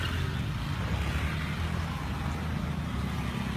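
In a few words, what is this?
motorbike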